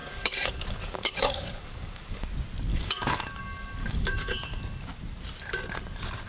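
A metal spatula knocking and scraping in a wok as prawn fritters are turned and lifted out of sizzling mustard oil. In the middle come several ringing metallic clinks as the fritters are dropped into a steel bowl.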